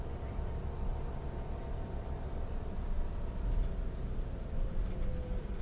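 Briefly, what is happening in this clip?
Cabin noise inside a New Flyer D40LF diesel transit bus under way: the Cummins ISL9 diesel engine and drivetrain run with a steady heavy rumble and road noise.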